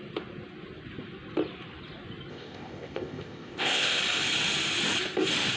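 A few faint clicks, then about four seconds in a steady hiss starts suddenly as the refrigerator compressor's cut charging tube releases refrigerant gas: only a little refrigerant is left in the system.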